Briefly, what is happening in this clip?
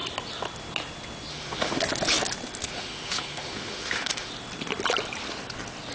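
Irregular small splashes and sloshes of shallow pool water as a husky dips its muzzle in and blows bubbles while mouthing at a floating toy.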